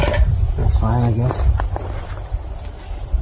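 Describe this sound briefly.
Handling of a wooden Layens beehive.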